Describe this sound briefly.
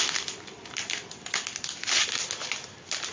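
Small plastic bags of diamond-painting drills crinkling in irregular bursts of rustle as a strip of them is unrolled and handled.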